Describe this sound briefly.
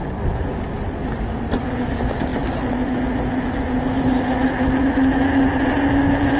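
City street traffic and rolling noise heard from a moving e-bike, a steady rumble.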